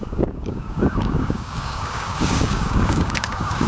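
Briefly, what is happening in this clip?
Wind buffeting the microphone, a steady low rumble, with a few light knocks and rustles.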